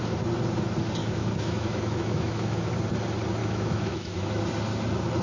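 Electric countertop blender running steadily, blending a smoothie, with a short dip in its sound about three and a half seconds in.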